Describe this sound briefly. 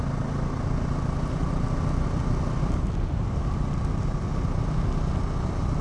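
Motorcycle engine running steadily under way, with wind and road noise on the rider's microphone.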